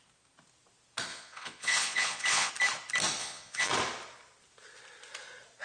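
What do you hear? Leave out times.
Cordless drill driving screws into a plastic side-mirror housing.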